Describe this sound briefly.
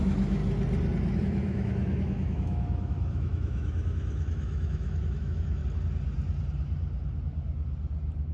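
New York & Atlantic Railway diesel freight locomotive pulling into and past the station.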